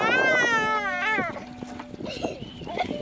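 A high-pitched, wavering laugh lasting about a second and a half, followed by quieter high voices chattering and calling.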